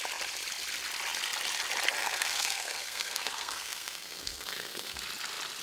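Water running out of a pipe onto garden soil and flowing along the furrows between rows of seedlings: a faint, steady splashing trickle.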